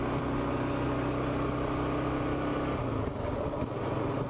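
Kawasaki KLR650 single-cylinder motorcycle engine running at a steady cruise under wind and road rush on a helmet-mounted camera; the steady engine tone drops away about two and a half seconds in.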